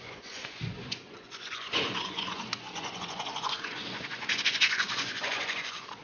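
Teeth being brushed with a manual toothbrush: rapid back-and-forth scrubbing strokes that start about one and a half seconds in, after a few soft knocks.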